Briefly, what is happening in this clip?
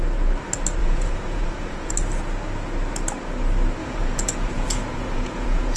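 Scattered clicks of a computer keyboard, a few keystrokes at a time and often in quick pairs.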